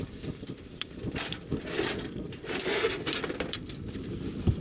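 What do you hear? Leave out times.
Wood fire burning inside a small titanium tent stove.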